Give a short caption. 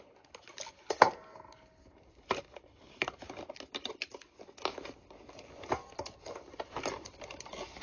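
Hands handling a plastic toy doctor set's carry case and its small pieces: scattered sharp plastic clicks and taps between stretches of soft rustling and crinkling, with a few short quiet pauses.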